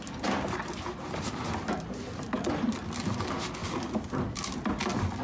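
Horse eating grain from a plastic feed bucket: irregular crunchy chewing with a few sharp knocks.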